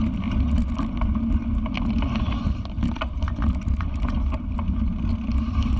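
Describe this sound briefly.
Steady, loud rumble of a mountain bike rolling over a rough dirt trail, with wind on the microphone and frequent knocks and rattles from bumps.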